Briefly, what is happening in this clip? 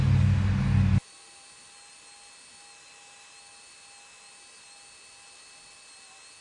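Dremel 4300 rotary tool on a flex shaft running with a steady, slightly wavering high whine as a burr carves wood.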